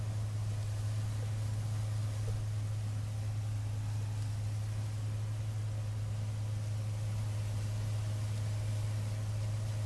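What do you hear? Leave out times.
Case 960 combine running steadily as it picks corn, a steady low drone.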